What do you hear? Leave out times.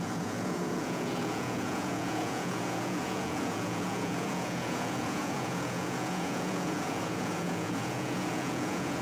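Live noise-rock band playing: heavily distorted electric guitars and drums in a dense, unbroken wall of sound.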